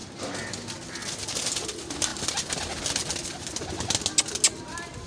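Several domestic pigeons cooing low in a wire-mesh loft, with many quick rustles and clicks of wings and feet.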